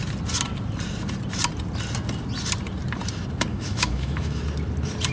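Irwin Quick-Grip one-handed bar clamp being pumped, its trigger handle clicking about twice a second at irregular intervals as it squeezes the brake caliper to push the piston back.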